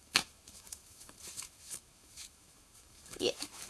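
Trading cards in plastic holders being handled and laid out, with one sharp click about half a second in, then a few faint ticks and rustles.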